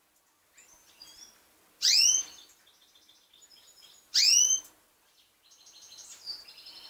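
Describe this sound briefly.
European goldfinches calling.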